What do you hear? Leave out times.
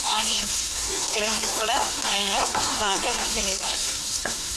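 Chopped onions, whole spices and green chillies sizzling in hot oil in a pan, with a wooden spatula stirring and scraping against the pan in short strokes. Short pitched sounds come and go in the background.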